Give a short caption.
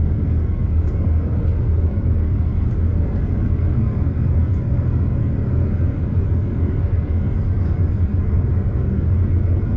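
Diesel regional train running steadily at about 100 km/h: a steady low engine drone over the rumble of wheels on the track.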